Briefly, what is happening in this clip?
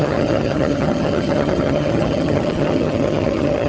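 A boat engine running steadily with an even hum.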